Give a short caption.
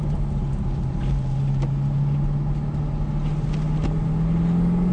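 2013 Camaro SS 1LE's V8 engine heard from inside the cabin, running at low speed with its note falling and rising as the throttle is worked around the course, over tyre noise on wet pavement.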